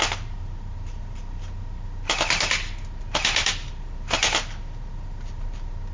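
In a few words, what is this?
airsoft gun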